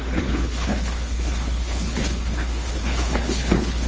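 A steady low rumble runs under grappling on gym mats: bodies scuffling and shifting on the mat, with faint voices in the background.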